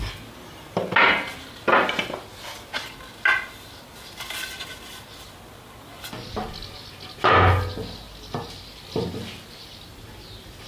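Wooden boards being set down and shifted into place, knocking against each other and the steel table frame in a few sharp knocks, the loudest about seven and a half seconds in.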